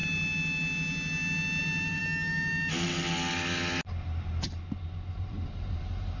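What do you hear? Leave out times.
Pickup truck engine idling with a low steady rumble and scattered small clicks.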